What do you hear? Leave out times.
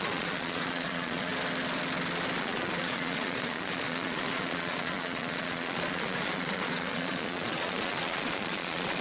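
Experimental light aircraft's engine and propeller running steadily at takeoff power through the ground roll and climb-out, loud, with heavy wind noise over the microphone.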